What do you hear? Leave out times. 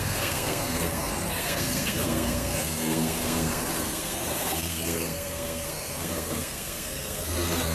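Pressure-washer jet spraying water at close range onto a car's bumper, wheel arch and side sill: a loud, steady hiss of water that shifts as the jet moves over the panels, with a steady hum underneath.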